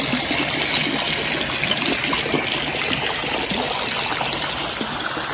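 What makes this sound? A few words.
waterfall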